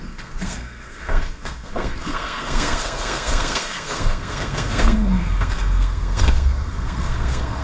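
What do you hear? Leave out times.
Flattened cardboard, boxes and papers being shifted and dropped onto a pile.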